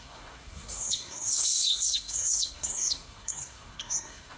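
Small birds chirping: a quick run of high, downward-sliding chirps that is thickest a second or two in, then thins to single chirps.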